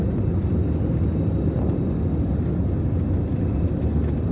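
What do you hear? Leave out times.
Jet airliner engines at takeoff power, heard inside the cabin: a loud, steady rumble through the takeoff run and the climb away from the runway.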